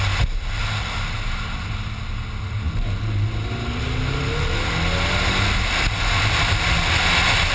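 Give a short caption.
Competition car's engine heard on board at full effort, pitch repeatedly climbing and dropping as it accelerates and shifts, with brief easing-off between loud pulls.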